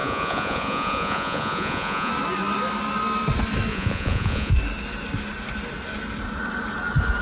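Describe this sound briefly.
Steady thin whine of a zipline trolley's pulleys running along the steel cable, the pitch slowly rising, with a few dull low thumps.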